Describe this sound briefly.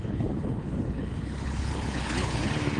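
250cc four-stroke off-road dirt bike engine.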